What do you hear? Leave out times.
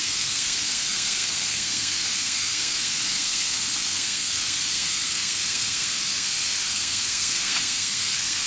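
A steady hiss with a low hum underneath. A few light metallic clicks and knocks from tools on the stainless steel agitator shaft and hub.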